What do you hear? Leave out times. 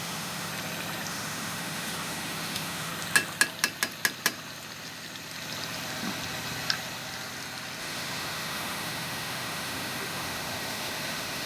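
Beef and potato curry simmering in an open karahi over a gas burner: a steady hiss and bubbling.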